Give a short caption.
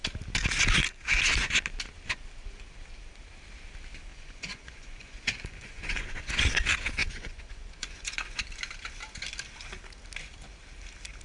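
Ice tools and crampons striking into icicles: crunching and chipping ice with scattered sharp clicks.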